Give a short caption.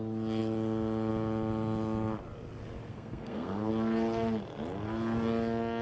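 Gas engine and propeller of a large radio-controlled aerobatic airplane in flight.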